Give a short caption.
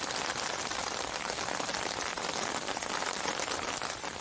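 Steady rain falling on open lake water: a dense, even hiss of countless small drops splashing on the surface.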